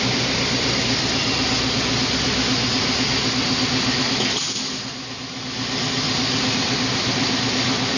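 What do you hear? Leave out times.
Wire straightening machine running with a steady mechanical drone as it straightens and feeds wire.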